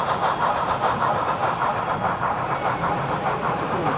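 HO scale model steam locomotive, a green NSW C38 class, running across a trestle with its passenger carriages: a steady rushing sound with a regular pulse of several beats a second.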